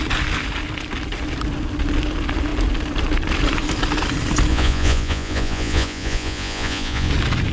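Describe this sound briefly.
Mountain bike riding fast down a dirt and gravel trail: tyres rolling over the ground and the bike rattling over bumps.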